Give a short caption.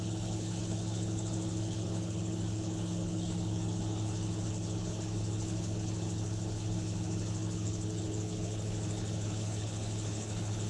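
Gyrocopter's engine running steadily in flight, with an even rush of air over it.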